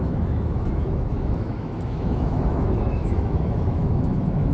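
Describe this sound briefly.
Wind buffeting the microphone.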